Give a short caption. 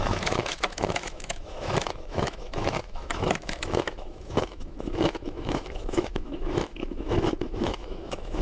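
Ice crunching and crackling as a person bites and chews a block of reshaped ice coated in green matcha powder.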